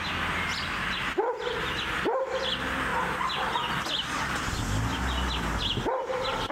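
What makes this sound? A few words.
puppy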